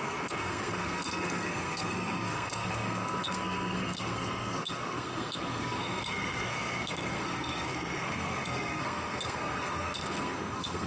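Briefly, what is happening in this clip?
Motor-driven sugarcane juice crusher running, its rollers pressing cane stalks fed in by hand. A steady mechanical drone with a high hum, and a regular ticking through it.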